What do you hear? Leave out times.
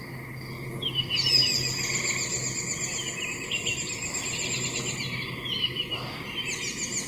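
Outdoor chorus of calling animals.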